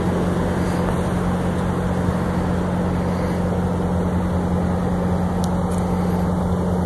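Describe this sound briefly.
Steady low hum of an idling car engine.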